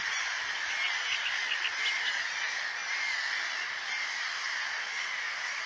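A steady din of distant animal calls from around the lake, with a few brief higher chirps about a second in.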